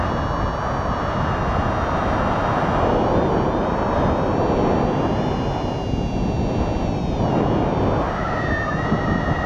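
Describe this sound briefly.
Airflow rushing over an action camera's microphone in paragliding flight, a steady loud rush.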